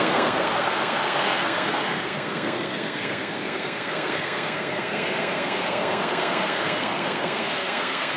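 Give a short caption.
Ocean surf breaking and washing up over a coarse sand beach, a steady rush of foaming water.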